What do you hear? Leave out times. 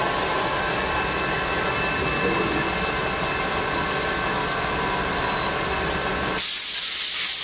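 Okuma CNC lathe running with its spindle turning: a steady machine hum made of several fixed tones. Over it come loud bursts of hiss.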